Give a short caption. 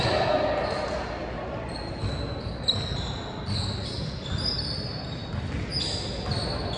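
Basketball being dribbled and bounced on a hardwood court, with many short high-pitched squeaks of basketball shoes on the floor, and players and spectators calling out, all echoing in a large gym.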